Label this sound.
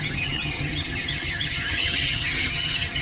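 bird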